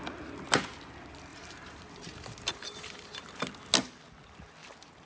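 Aluminum door latch on an Eby horse trailer worked by hand: a series of sharp metallic clicks and clunks, the loudest just under a second in and about four seconds in.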